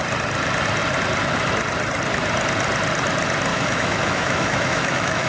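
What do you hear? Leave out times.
Massey Ferguson tractor engine running steadily under load while pulling a mounted plough through the soil.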